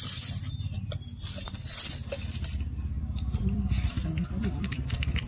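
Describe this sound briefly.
A calico cat crunching and chewing crisp food in quick, irregular bites.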